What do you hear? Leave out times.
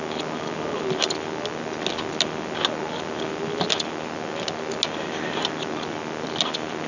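Scattered small clicks and crackles of masking tape being pulled, pressed down between the frets of a maple guitar fretboard and trimmed with a blade, over a faint steady hum.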